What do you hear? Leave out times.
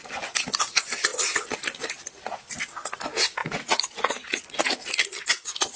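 Close-miked wet chewing and mouth sounds of someone eating soft, saucy rice cakes and fish cakes, a dense run of small smacks and clicks.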